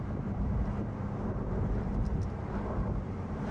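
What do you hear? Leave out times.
BMW M4 GTS twin-turbo straight-six under way, heard from inside the cabin over road noise.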